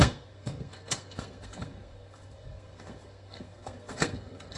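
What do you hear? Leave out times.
Scattered clicks and knocks of hard plastic toolbox parts being handled.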